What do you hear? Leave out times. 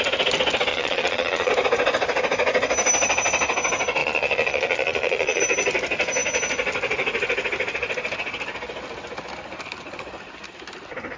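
Large-scale garden-railway model train, a red tender engine pulling coaches, running along the track.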